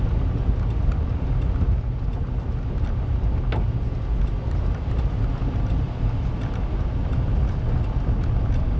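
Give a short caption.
Car driving on a rough, gravel-covered road, heard from inside the cabin: a steady low rumble of tyres and engine, with a few light ticks.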